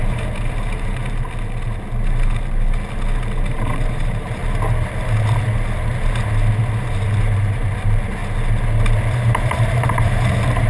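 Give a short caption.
Wind rushing over a camera mounted on a hang glider in flight.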